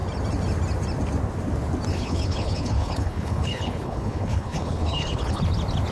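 Birds chirping: short, high notes in scattered bunches, over a low steady rumble.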